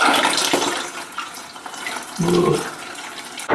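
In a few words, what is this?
water pipe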